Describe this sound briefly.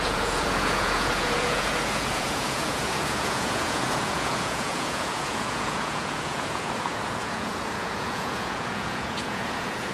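A steady rushing noise.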